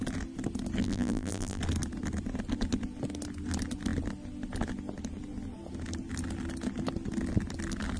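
Close-miked soft brushing and light scratchy taps of a round padded skin-care applicator worked against the microphone, many small strokes in quick succession, over a low steady hum.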